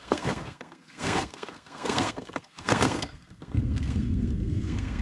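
Canoe paddle strokes swishing through the water, four of them a little under a second apart. About three and a half seconds in, a steady low rumble sets in.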